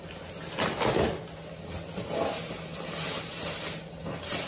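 Plastic carrier bags rustling as packaged snacks and biscuits are pulled out and handled, with two sharp knocks close together about half a second in.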